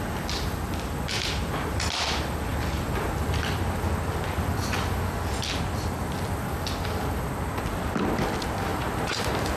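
Slow, unhurried footsteps on a gritty, debris-covered floor: a scattered series of short soft steps over faint background hiss, a few firmer ones near the end about a second apart.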